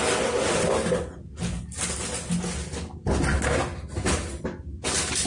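Rustling and crinkling of packaging as hands handle a cardboard box and the plastic-wrapped scale inside it, in several short bursts with brief pauses between them.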